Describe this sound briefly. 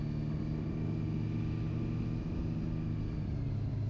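Triumph Street Triple 675's inline-three engine running at part throttle on a ride, its note rising and falling gently with the throttle.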